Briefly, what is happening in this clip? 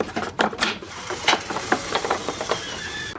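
Wooden boards being handled against a wooden frame and worktable: a run of light knocks and clatters.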